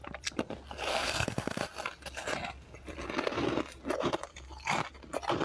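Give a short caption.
Close-miked crunching of compacted freezer frost being bitten and chewed.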